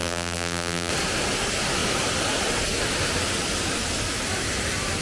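Waterfall about 20 m high in full rainy-season flow: a steady, even rush of falling water.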